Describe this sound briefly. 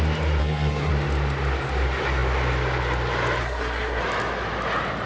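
Four-engine Allison T56 turboprop drone of P-3C Orion patrol planes flying low over in formation.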